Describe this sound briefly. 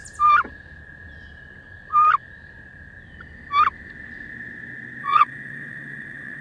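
Wood duck hen calling inside a wooden nest box.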